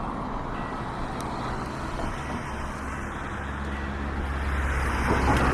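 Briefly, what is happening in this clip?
City street traffic: motor vehicles passing with a steady rumble of engines and tyres.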